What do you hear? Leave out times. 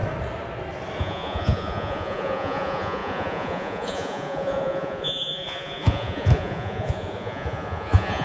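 Volleyball rally in an echoing gym: the ball is struck again and again with sharp smacks as it is served, passed, set and attacked at the net.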